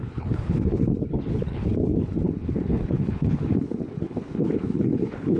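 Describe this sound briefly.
Wind buffeting the camera microphone: a loud, low rumble that rises and falls in irregular gusts.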